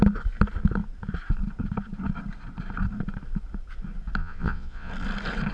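Close knocking and scraping as a GoPro camera rubs and bumps against an elephant's lips and mouth. There is a louder rush of noise about four and a half seconds in.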